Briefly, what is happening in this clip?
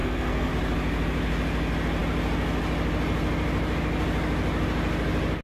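Single-cylinder stationary diesel engine running steadily at constant speed, belt-driving a spice-grinding mill.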